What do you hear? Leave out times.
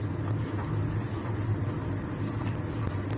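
Cumin seeds sizzling in hot ghee in a nonstick frying pan, a steady hiss with scattered small pops as the seeds crackle, while a wooden spatula stirs them. A steady low hum runs underneath.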